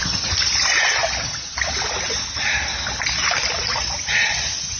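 Footsteps in boots wading through floodwater, a splash and slosh with each step, about one step a second.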